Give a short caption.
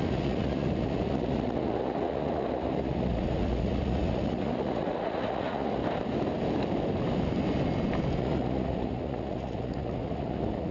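Airflow in hang-glider flight buffeting the camera's microphone: a loud, steady low rush of wind noise.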